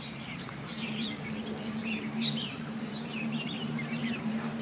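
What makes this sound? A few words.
bird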